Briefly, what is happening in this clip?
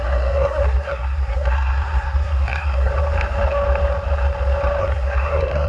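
Heavy wind buffeting the microphone of a deck-mounted camera on an RS400 sailing dinghy driving hard in strong wind, with water rushing and spraying along the hull.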